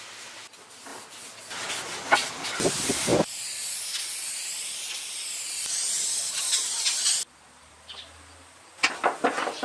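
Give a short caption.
A run of woodworking sounds: rhythmic hand-sanding strokes rubbing on wood.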